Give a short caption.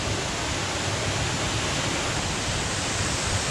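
A waterfall more than 10 metres high, its falling water making a steady rushing hiss that grows slowly a little louder.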